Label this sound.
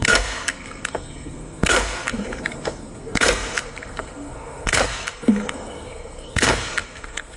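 BB pistol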